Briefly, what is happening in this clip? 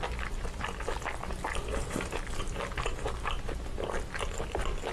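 Close-miked mouth sounds of a person chewing stir-fried pork tripe (gopchang) and glass noodles: wet, sticky chewing and smacking in a steady stream of small clicks, with a few sharper clicks along the way.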